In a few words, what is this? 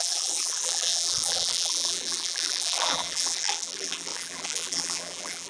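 rice pouring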